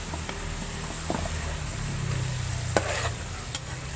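Coconut cream frying down into coconut oil in a metal wok, sizzling steadily as a metal spatula stirs and scrapes through the oil and browning coconut curds. A few sharp ticks stand out, the loudest about two and a half and three and a half seconds in.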